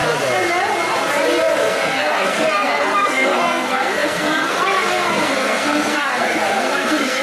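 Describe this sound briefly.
Stand mixer motor running steadily with a whine, driving a pasta cutter attachment while sheets of fresh dough are fed through and cut into noodles.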